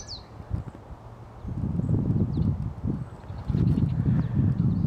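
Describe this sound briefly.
Songbirds singing outdoors.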